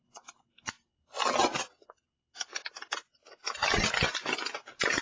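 Scissors cutting through a thin plastic water bottle, giving crunchy snips and crackling plastic in several short bursts. The longest and loudest burst comes about three and a half seconds in.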